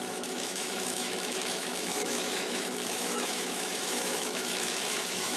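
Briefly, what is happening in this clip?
Stick (arc) welder arc crackling and hissing as a coated steel electrode burns a bead.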